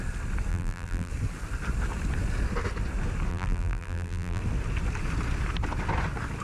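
Wind buffeting the microphone on a moving vehicle, a heavy low rumble with the vehicle's running noise underneath.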